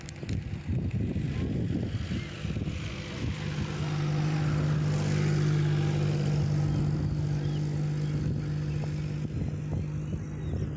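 A motor engine running steadily with a low hum, growing louder about three and a half seconds in and holding there for several seconds.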